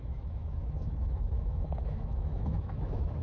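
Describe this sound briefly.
Steady low rumble.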